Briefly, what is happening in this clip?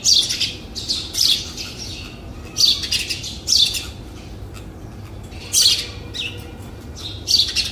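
Small birds chirping: short, high chirps in irregular clusters.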